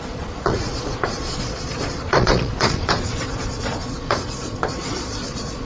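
Writing on a board: a scattered series of short, sharp strokes and taps as an expression is written out.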